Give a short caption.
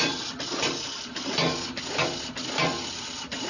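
Agarbatti (incense stick) making machine running in semi-automatic mode.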